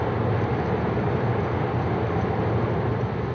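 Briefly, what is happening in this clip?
Car road noise heard from inside the cabin while driving at highway speed through a road tunnel: a steady low drone of tyres and engine.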